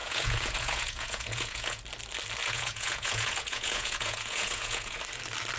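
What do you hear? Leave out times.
Plastic wrap crinkling and crackling as a cling-film-wrapped bundle of diamond painting drill bags is unwrapped and handled.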